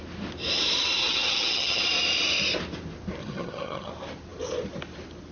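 A long draw on a vape, heard as a steady hiss for about two seconds, then fainter breathing as the vapour is let out.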